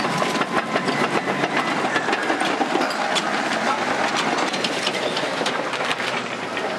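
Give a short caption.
Crawler bulldozer running while it knocks down a shack: steady clanking and rattling with many sharp cracks and knocks of breaking debris.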